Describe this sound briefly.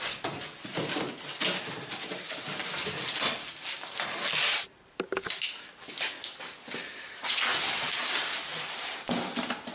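Cardboard packing being handled.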